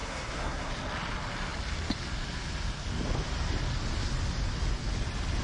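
Wind rumbling on the microphone of a camera carried on a moving bicycle, mixed with road traffic on a wet, snowy street.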